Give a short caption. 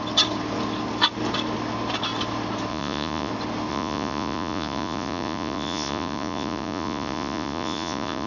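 John Deere 4850 tractor's six-cylinder turbo diesel running at a steady drone under load, pulling a disc harrow through corn-stalk ground.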